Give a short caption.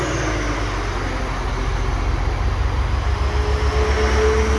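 Class 196 diesel multiple unit pulling out of the platform, its diesel engines running under power.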